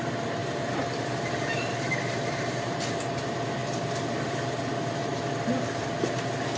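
Steady indoor store background hum: a constant mid-pitched tone over a low drone, with a few faint clicks and knocks.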